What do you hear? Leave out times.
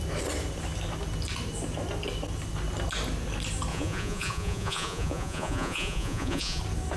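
Close-miked chewing of chicken biryani, with soft wet mouth smacks and clicks at irregular moments.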